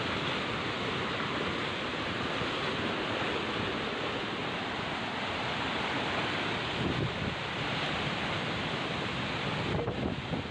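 Muddy floodwater rushing fast and turbulent over and past concrete, a loud steady wash of water noise from a waterfall stream in spate. Near the end, gusts of wind buffet the microphone in uneven thumps.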